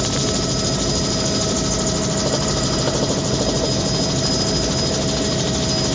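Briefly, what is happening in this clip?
Bell JetRanger 206B3 helicopter in flight, heard from inside the cabin: the turboshaft engine and two-blade main rotor make a steady, loud drone with a high turbine whine. Wind rushes through the open door frames.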